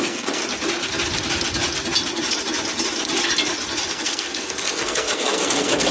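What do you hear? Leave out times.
Homemade soil sifter running: a perforated steel screen shaken by a flywheel-and-crank drive.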